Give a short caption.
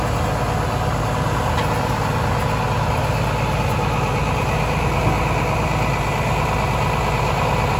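Tractor engine running steadily under load while pulling a tile plow through the field to lay drainage tile.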